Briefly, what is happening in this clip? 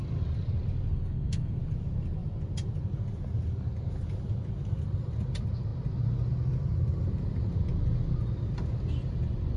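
Low, steady road rumble inside a moving car's cabin, with a few faint clicks.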